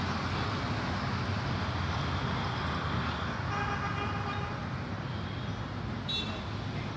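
Steady road-traffic rumble, with a brief vehicle horn toot about three and a half seconds in.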